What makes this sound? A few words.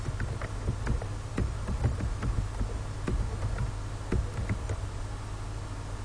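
computer keyboard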